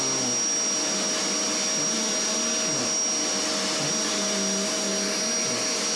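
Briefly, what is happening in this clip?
Vacuum cleaner running steadily with a high whine, its nozzle being brushed over a cat's fur.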